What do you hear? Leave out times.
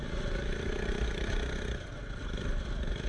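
Yard kart's small engine running and revving as the kart is driven over a dirt track, with clatter from the kart.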